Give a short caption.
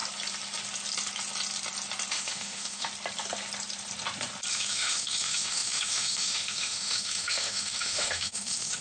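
Sea bass frying in hot oil in a cast iron wok.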